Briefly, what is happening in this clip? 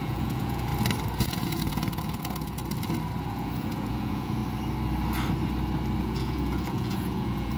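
Hitachi Zaxis 110 excavator's diesel engine running steadily while its hydraulic shredder head grinds chipped oil palm trunk debris on the ground, with scattered cracks and knocks of wood and debris being chewed up.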